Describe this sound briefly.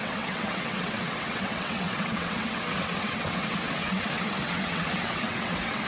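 Rushing water from a mountain waterfall and the rocky stream below it, a steady noise that grows slowly louder.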